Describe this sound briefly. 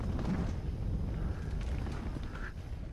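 Wind buffeting a helmet-mounted GoPro Session 5's microphone during a fast mountain bike descent on a dirt trail: a steady low rumble, with scattered clicks and rattles.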